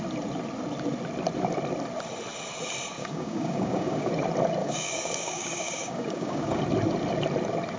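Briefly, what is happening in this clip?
A scuba diver breathing through a regulator underwater: a short hiss on each inhalation.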